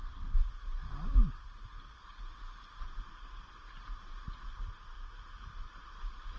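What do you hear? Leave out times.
Riverside ambience of steady flowing water.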